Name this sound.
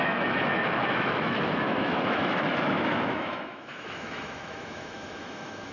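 jet engine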